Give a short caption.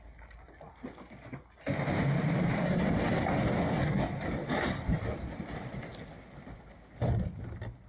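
A mass of snow and ice breaks off a roof edge and crashes down onto a canopy below.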